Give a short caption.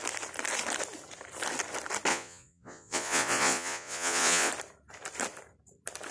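Thin plastic shopping bag crinkling and rustling in irregular bursts as kittens paw at it and one wriggles around inside it.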